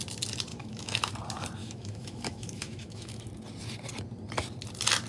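Pokémon trading cards being handled and slid across one another, papery rustling with scattered sharp flicks and snaps as cards are moved through the stack, over a faint low hum.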